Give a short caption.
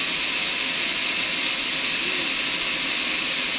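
Sawmill saw running steadily without cutting, an even, unchanging hiss.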